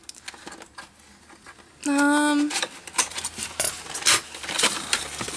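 Cardboard toy packaging being handled and pulled open: flaps rustling with scattered light clicks and taps. About two seconds in, a person hums briefly at one steady pitch.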